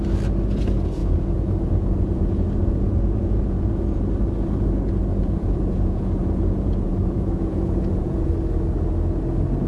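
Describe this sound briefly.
Fiat Punto running on methane, heard from inside the cabin while driving on a snowy road: the engine runs steadily under a low road and tyre rumble.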